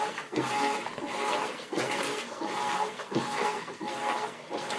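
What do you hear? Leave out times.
Whirlpool WTW4800 belt-drive top-load washer agitating a full load in a tub filled to the top: water and clothes sloshing in a steady rhythm with each slow, wide stroke of the agitator, over a steady hum from the drive.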